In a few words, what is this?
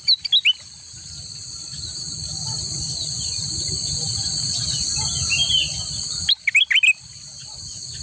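bulbul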